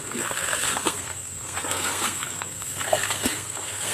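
Wading through shallow muddy water and thick grass: irregular splashes and squelches of feet, with leaves and stems rustling and crackling.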